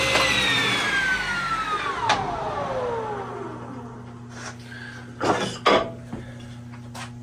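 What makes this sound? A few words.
table saw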